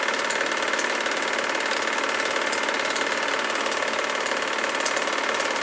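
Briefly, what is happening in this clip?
8 mm home-movie film projector running: a steady mechanical whir that holds unchanged, with faint scattered ticks.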